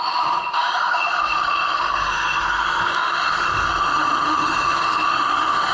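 Scale RC model Kirovets K-700 tractor driving, its electric motor and gears giving a steady whine that grows slightly louder as it comes closer.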